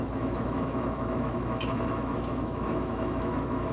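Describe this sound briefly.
Low steady kitchen hum with faint wet stirring of rice and stock in a stainless steel pan, and a few light ticks of the plastic spatula against the pan.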